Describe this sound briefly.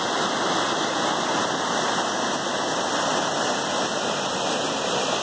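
Small rocky waterfall rushing steadily, white water pouring down over the rock.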